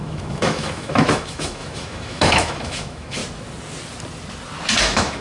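A house front door and a wheeled suitcase: about four separate knocks and clatters as the door opens, the suitcase is rolled in over the threshold, and the door shuts. The loudest knock, near the end, is the door closing.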